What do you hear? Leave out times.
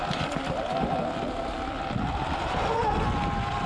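Electric dirt bike's motor whine wavering up and down in pitch as it speeds up and slows on a trail, under heavy wind rumble on the microphone.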